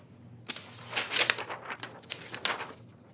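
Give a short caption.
Push-buttons on a desk telephone clicking as a number is dialled, with some paper rustling, over a faint low hum.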